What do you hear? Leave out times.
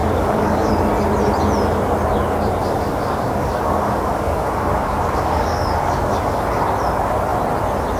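Small birds chirping in short, high calls scattered throughout, over a steady low background rumble.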